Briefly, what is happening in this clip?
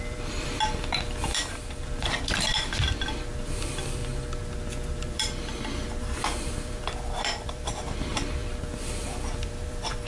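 Scattered sharp clicks and knocks of small objects being handled on a tabletop as jute twine is knotted.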